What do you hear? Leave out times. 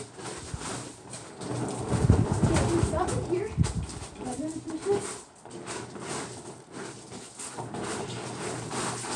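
Voices talking some distance from the microphone.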